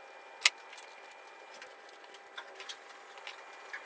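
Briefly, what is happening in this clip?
Cordless screwdriver driving screws in three short runs.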